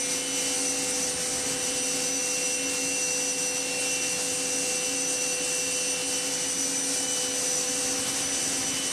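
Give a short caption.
Okuma MB-5000HII horizontal machining center with its spindle spinning at high speed and the tool cutting a small workpiece: a steady high whine with several pitches over a constant rushing hiss.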